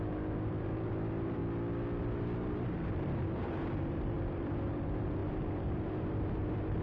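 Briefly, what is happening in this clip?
Rusi Bantul motorcycle engine under way.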